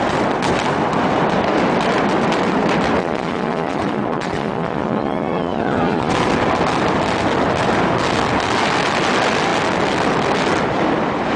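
Rapid string of explosive demolition charges going off, many sharp cracks and bangs packed over a continuous rumble as a large concrete arena and parking garage is imploded. The structure comes down near the end.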